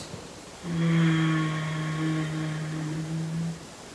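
A woman softly humming one steady, held note for about three seconds, after a faint click.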